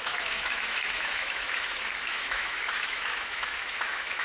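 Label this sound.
applause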